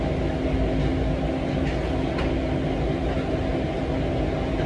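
Steady mechanical hum of restaurant kitchen equipment, with one low steady tone, and two faint clicks a little after two seconds in.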